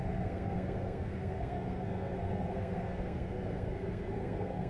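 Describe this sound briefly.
Rubber-tyred MP05 metro train running through a tunnel, heard from on board: a steady low rumble with a faint motor whine gliding up and down in pitch.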